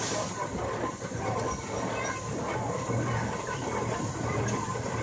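Climax geared steam locomotive running, with a steady hiss of steam and a dense mechanical clatter of its running gear and wheels on the track.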